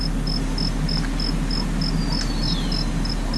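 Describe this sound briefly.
Cicadas calling: a high-pitched, evenly pulsed call that goes on without a break. A few faint falling whistles are heard over it, along with a low steady hum.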